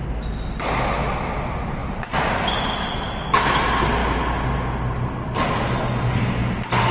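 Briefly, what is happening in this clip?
Badminton rackets hitting a shuttlecock back and forth in a rally.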